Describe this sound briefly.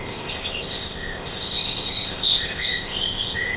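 Small songbirds chirping and singing in many short, overlapping phrases.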